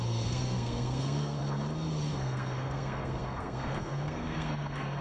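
Kawasaki Ultra 310 jet ski's supercharged four-cylinder engine running hard through ocean chop, its pitch rising and falling as the throttle and hull load change over the waves. A loud rush of wind and water runs under the engine.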